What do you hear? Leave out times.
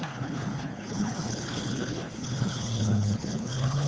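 Jeep CJ Renegade's engine working hard through mud.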